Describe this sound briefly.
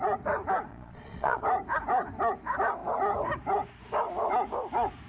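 Several dogs barking in fast runs.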